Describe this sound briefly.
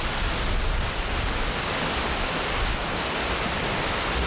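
A waterfall about 80 metres tall plunging into its pool: a loud, steady rush of falling water. Uneven gusts of wind buffet the microphone with a low rumble.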